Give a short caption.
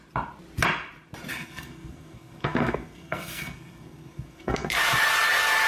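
Kitchen utensils knocking on cookware.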